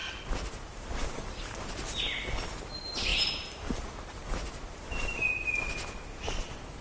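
Footsteps of a hiker walking on a dirt forest track, a steady step about every three quarters of a second, with several bird calls over them; the last is a level whistle about five and a half seconds in.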